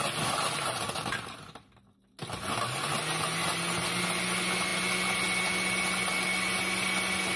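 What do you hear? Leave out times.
Oster glass-jar countertop blender churning a coffee, milk and ice cream mix.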